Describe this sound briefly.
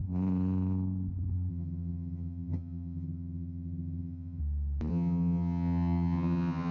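Toyota Altezza's 3S-GE four-cylinder engine heard through its exhaust at the tailpipe while driving: the note climbs in pitch under acceleration and drops back sharply at each gear change, several times over.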